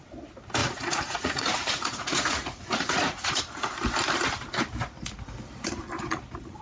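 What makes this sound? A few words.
handling noise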